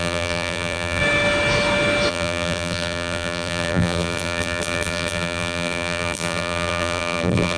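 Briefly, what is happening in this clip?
Electrofishing inverter unit humming faintly with a steady high whine.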